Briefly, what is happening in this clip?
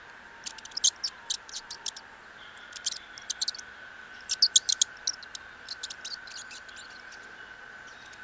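Mice feeding on peanut butter on a hard plastic bowl: faint clusters of quick sharp clicks and ticks from their teeth and claws on the plastic, in two spells separated by a lull. A steady faint high hum lasts throughout.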